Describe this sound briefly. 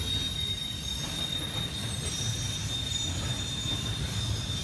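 Long CSX intermodal freight train of double-stacked container cars rolling past, a steady low rumble with high-pitched wheel squeal that comes and goes.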